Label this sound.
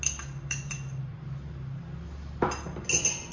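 spoon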